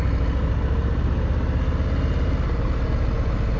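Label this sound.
motorcycle engine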